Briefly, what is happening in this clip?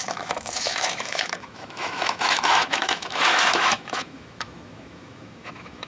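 A small paperboard candy-toy box being opened by hand and a plastic packaging tray slid out of it, with crinkling and rustling of the packaging.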